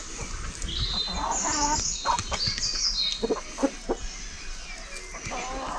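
Free-range chickens clucking, with a few high chirps in the first half and one longer drawn-out call lasting about a second, starting near six seconds in.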